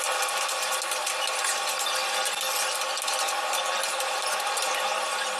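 Pasta in tomato sauce sizzling in a frying pan as it is stirred: a steady hiss with many small crackles, cutting off abruptly near the end.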